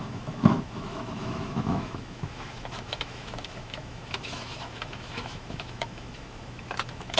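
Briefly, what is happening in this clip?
A sheet of origami paper handled and creased by fingers on a table: irregular rustling, crinkling and light taps.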